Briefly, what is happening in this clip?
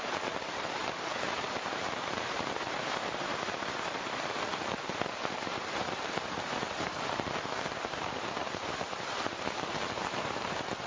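Heavy monsoon rain pouring onto a road and the trees around it, a dense, even hiss that holds steady throughout.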